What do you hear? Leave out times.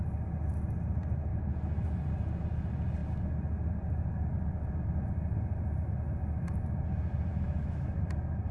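Steady low vehicle rumble, with a few faint clicks.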